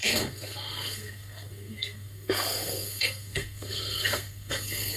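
Knife and fork cutting a piece of rib-eye steak on a ceramic plate: faint scraping with a few sharp clinks of cutlery against the plate.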